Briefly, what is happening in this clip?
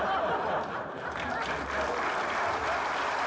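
Studio audience applauding: dense, steady clapping that stays level throughout.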